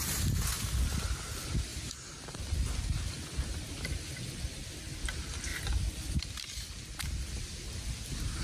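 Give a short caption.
Wind buffeting the microphone in a low uneven rumble, with rustling and crunching of dry fallen leaves underfoot and scattered small clicks and jangles of handled gear.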